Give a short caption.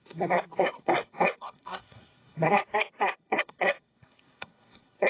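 Canada goose calls blown hard and close in quick runs of clucks and honks, about seven runs of four to seven notes each with short pauses between, calling to geese flying toward the decoy spread.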